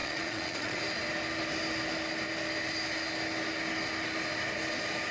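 Boeing 747's four jet engines at taxi power as the airliner rolls along: a steady, loud rush of jet noise with a constant whine on top.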